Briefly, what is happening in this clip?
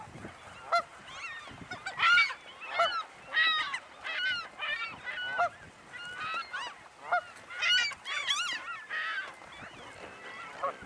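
Waterbirds at a nesting colony calling.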